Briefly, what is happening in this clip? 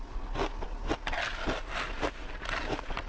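Shaved ice dusted with matcha powder being chewed close to a clip-on microphone: a fast, irregular run of crisp crunches and crackles.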